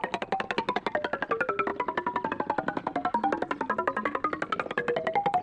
hoscheid, sound object, marimba allouette
Recording of the sound object Marimba Allouette, part of the Hoscheid "Klangwanderweg" - "sentier sonore" - a wooden marimba instrument in a circle form.
Hoscheid, Klangobjekt, Marimba Allouette
Aufgenommen auf dem Klangobjekt Marimba Allouette, Bestandteil des Klangwanderwegs von Hoscheid. Ein hölzernes Marimba-Instrument in Kreisform.
Mehr Informationen über den Klangwanderweg von Hoscheid finden Sie unter:
Hoscheid, objet acoustique, Marima Alouette
Enregistrement de Marimba Alouette, élément du Sentier Sonore de Hoscheid, un instrument marimba en bois de forme circulaire.
Informations supplémentaires sur le Sentier Sonore de Hoscheid disponibles ici :
more informations about the Hoscheid Klangwanderweg can be found here:
Projekt - Klangraum Our - topographic field recordings, sound art objects and social ambiences
Hoscheid, Luxembourg, 2 June, 16:15